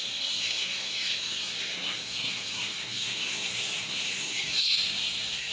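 Dense, continuous peeping of many young chicks, with one louder cheep about four and a half seconds in, over a faint low steady hum.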